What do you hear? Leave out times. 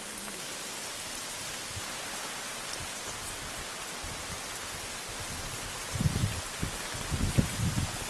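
Steady rain falling on a tent tarp and gravel, an even hiss.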